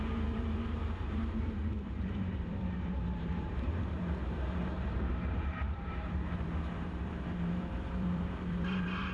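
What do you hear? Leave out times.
First-generation Mazda MX-5 race car's four-cylinder engine running hard at high, nearly steady revs, heard on board with heavy wind and road rumble.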